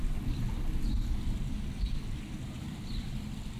eschweiler, church, bell and fountain
Standing in front of the Saint-Maurice church. The Bell ringing a quarter to two. The overall ambience covered by a nearby private garden fountain.
Eschweiler, Kirche, Glocke und Brunnen
Vor der Kirche St. Mauritius stehend. Die Glocke läutet Viertel vor Zwei. Die allgemeine Umgebung mit einem privaten Gartenspringbrunnen.
Eschweiler, église, cloche et fontaine
Debout devant l’église Saint-Maurice. Les cloches sonnent deux heures moins le quart. L’atmosphère générale dans les environs avec le jet d’eau d’une fontaine dans un jardin privé
Project - Klangraum Our - topographic field recordings, sound objects and social ambiences
Eschweiler, Luxembourg